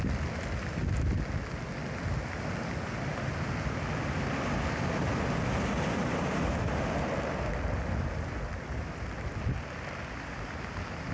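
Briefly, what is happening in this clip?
Rough storm surf from an approaching typhoon, breaking and washing over shore rocks.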